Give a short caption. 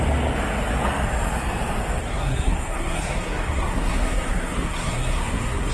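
Road traffic: a steady low rumble of engines and tyres.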